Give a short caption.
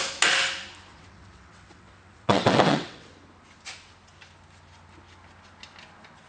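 Hammer knocking a splined strut-to-knuckle bolt out of a 2016 Camaro's front suspension.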